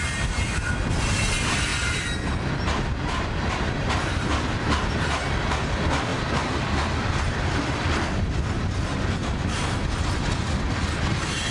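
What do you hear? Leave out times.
Coal train hopper cars rolling past: a steady rumble and clatter of steel wheels on rail, with a brief high-pitched wheel squeal several times.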